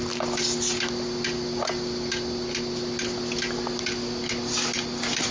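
Schumacher SE-2158 battery charger's timer ticking evenly, about two ticks a second, over a steady hum from the switched-on charger.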